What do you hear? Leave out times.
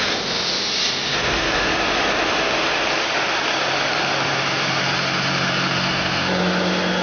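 DeWalt cordless jigsaw running and cutting through plywood.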